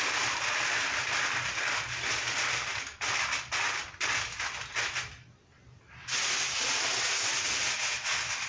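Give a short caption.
Aluminium foil crinkling as it is spread and pressed by hand over a casserole dish, a dense crackle with a few brief pauses.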